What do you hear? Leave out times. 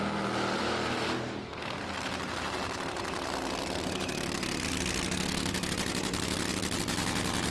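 Supercharged nitro drag-racing engines.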